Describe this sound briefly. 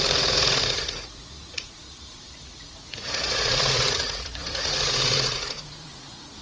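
Singer 320K sewing machine stitching through thick leather-like material.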